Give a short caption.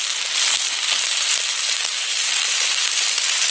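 Sirloin steak sizzling in hot fat in a Trangia camp-stove frying pan, with scattered small pops.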